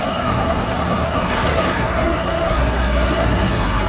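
Engine of a police SUV running as it drives past close by, a steady mechanical drone with a heavy low rumble. It starts and stops abruptly.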